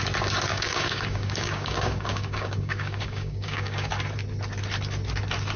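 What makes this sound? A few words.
paper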